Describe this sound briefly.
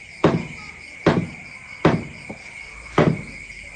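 Meat cleaver chopping raw pork belly into cubes on a plastic cutting board.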